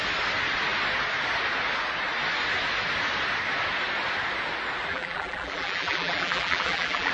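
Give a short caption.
Rushing, breaking sea water.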